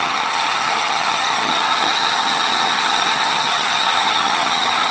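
Full-size heat gun blowing steadily, the even rush of its fan and heater with a faint steady whine in it, as it shrinks heat-shrink tubing over an XLR connector's solder joints.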